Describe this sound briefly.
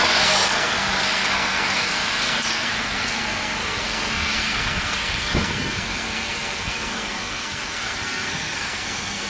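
Electric locomotive hauling a passenger train of railjet coaches past, with a steady whine from the locomotive that swells as it passes and fades away.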